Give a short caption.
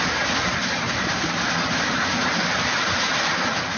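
Small benchtop metal lathe just switched off: a broad mechanical noise fades gradually as the chuck slows.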